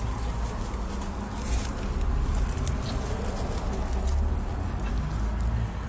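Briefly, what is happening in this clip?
Young giant lop rabbits scrabbling and rustling in a straw-bedded wooden hutch: scattered clicks and taps over a low rumble.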